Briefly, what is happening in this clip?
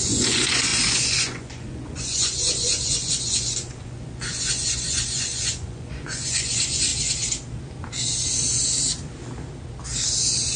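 Marker scratching across flip-chart paper as a face is drawn.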